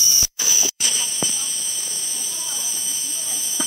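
Steady high-pitched insect chirring, like crickets, broken by two short dropouts and cutting out about a second in. After that there is near silence, with only a faint trace of the chirring.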